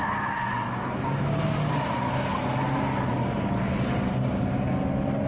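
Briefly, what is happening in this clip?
Older Škoda saloon cornering hard, its engine revving up and down.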